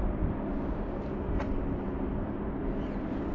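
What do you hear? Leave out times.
Wind buffeting the microphone on an open waterfront.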